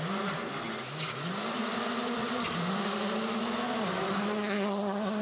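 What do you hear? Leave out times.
Rally cars being driven flat out on a gravel stage, with engine revs climbing hard and dropping back at each gear change and lift.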